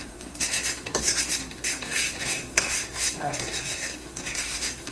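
A utensil scraping and stirring scrambled eggs in a nonstick frying pan, in repeated short strokes about once or twice a second.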